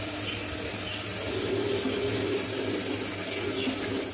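Water running steadily from a tap, shut off near the end.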